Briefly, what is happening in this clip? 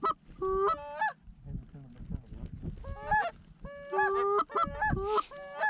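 Canada goose honks and clucks in two quick runs, each note breaking from a low to a higher pitch, calling to geese flying high overhead.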